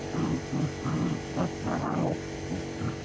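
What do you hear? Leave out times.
Two Belgian shepherd mix dogs play-fighting, growling in short repeated bursts.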